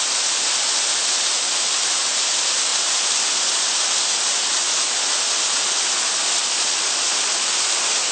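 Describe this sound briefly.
Tvindefossen waterfall, heard close up: water pouring and splashing down stepped rock ledges, a steady rushing hiss that does not let up.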